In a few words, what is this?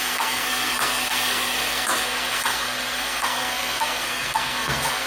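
ping pong ball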